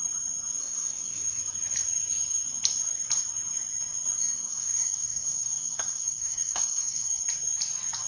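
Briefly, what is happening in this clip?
Steady high-pitched insect chorus, a constant even whine.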